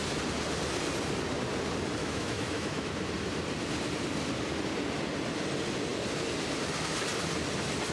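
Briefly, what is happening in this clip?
Freight cars of a long CSX train (boxcars and covered hoppers) rolling past at close range, with the steady noise of steel wheels on rail.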